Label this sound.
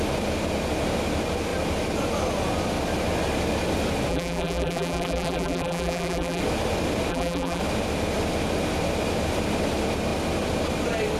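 bus engine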